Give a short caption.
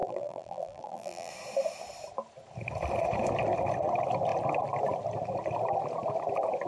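Scuba regulator breathing underwater: a short hiss on each inhale and a long bubbling rush of exhaled air, about four breaths.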